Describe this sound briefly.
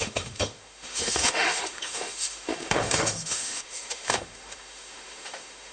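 Scattered metallic clinks, taps and knocks of a steel bracket and small hand tools being handled and screwed onto the top of a belt sander, coming in several bunches; the sander itself is not running.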